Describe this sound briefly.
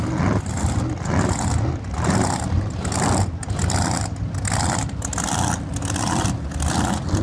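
Drag boat engines warming up on the water.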